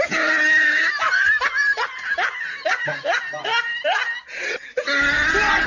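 Laughter: a long run of quick laughs, about three a second.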